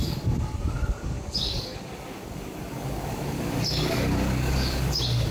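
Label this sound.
bird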